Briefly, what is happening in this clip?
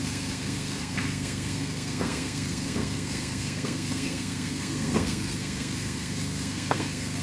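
A steady low hum, with a few light, sharp taps spaced out through it as two tomatoes are cut with a knife.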